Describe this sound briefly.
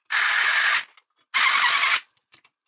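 Light clicks and clinks of aluminium frame parts and screws being handled.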